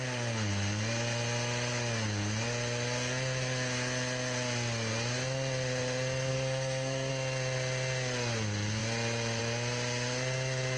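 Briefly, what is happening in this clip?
Stihl 660 two-stroke chainsaw with an Oregon ripping chain on a 36-inch bar, mounted in a Granberg chainsaw mill, running at full throttle while ripping a green hickory log.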